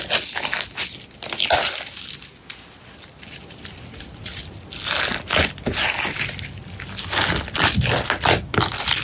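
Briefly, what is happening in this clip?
Glossy slime mixed with glitter, sequins and beads being squished, folded and stretched by hand: sticky crackling with sharp pops, in several bursts with quiet pauses between them.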